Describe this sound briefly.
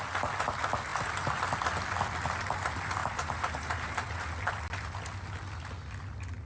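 A large outdoor audience applauding.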